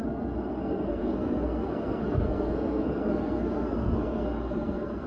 Soundscapes > Urban
ratikka2 copy
traffic, tram, vehicle